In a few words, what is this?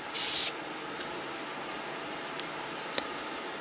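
spray paint can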